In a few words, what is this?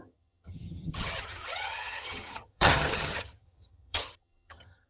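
cordless drill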